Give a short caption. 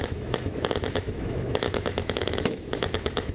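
Tank-mounted machine gun firing several bursts of rapid shots in quick succession, with short gaps between bursts. The tank's engine rumbles steadily underneath.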